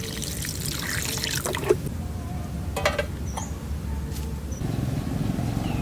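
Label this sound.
pouring liquid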